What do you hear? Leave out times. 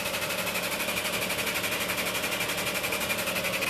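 Powered pump of a shop hydraulic press running with a rapid, even pulse as the ram bends a half-inch steel weld coupon into a U for a bend test.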